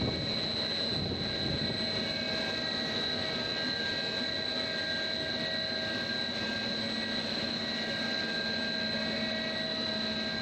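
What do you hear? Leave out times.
Pet-treat extrusion line machinery running: a steady mechanical drone with a constant high-pitched whine over it.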